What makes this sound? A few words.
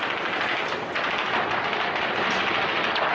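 explosion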